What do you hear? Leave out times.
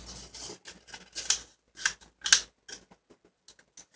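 Sheet of lined notebook paper rustling and scraping as it is folded by hand and the creases are pressed flat, in short irregular bursts.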